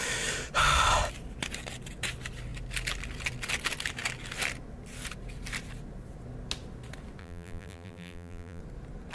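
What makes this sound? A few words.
match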